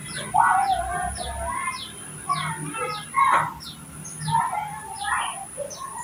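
Birds chirping: a steady run of short, high, falling chirps about two a second, with louder irregular calls now and then, strongest about half a second in and near the end.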